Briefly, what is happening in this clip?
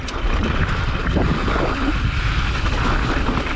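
Wind buffeting the action-camera microphone while a Specialized Kenevo SL e-mountain bike rolls fast down rough gravel singletrack: steady tyre crunch on loose stones with frequent knocks and clatter as the bike hits rocks.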